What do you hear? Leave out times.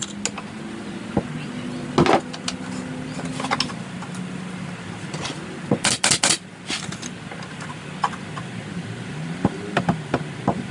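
Pneumatic brad nailer firing into thin oak slats: about a dozen sharp snaps, some single and some in quick runs of three or four.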